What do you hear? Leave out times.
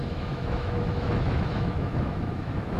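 Airbus A320neo jet engines at take-off thrust during its take-off roll: a steady, loud jet rumble with a thin high whine on top.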